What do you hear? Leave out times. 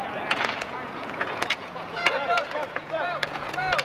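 Roller hockey in play: a string of sharp clacks from sticks striking the puck, each other and the boards, over inline-skate wheels rolling and scraping on the court.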